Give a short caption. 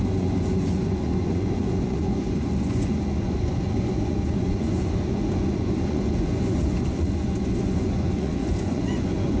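Boeing 737-500 rolling out on the runway after touchdown, heard from inside the cabin: a steady, loud rumble of its engines and wheels as the jet slows.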